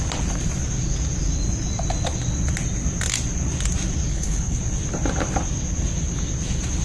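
Kittens shifting about in a plastic tub: scattered light clicks and scratches, with a couple of faint short sounds, over a low steady hum and a constant thin high-pitched whine.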